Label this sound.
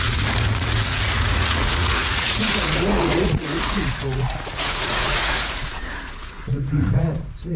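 leaves rustling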